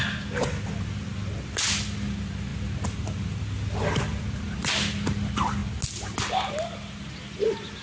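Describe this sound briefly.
A bullwhip being cracked in a flow routine: a series of sharp cracks at uneven intervals.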